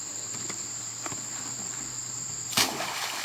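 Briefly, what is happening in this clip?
Steady chorus of insects, a continuous high-pitched trill. Over it come scattered splashes and squelches of footsteps in shallow muddy water.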